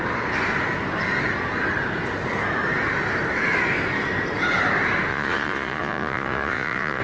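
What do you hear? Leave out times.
House crows cawing repeatedly over a steady background hum of outdoor ambience.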